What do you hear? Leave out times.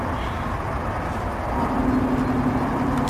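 Steady low outdoor rumble.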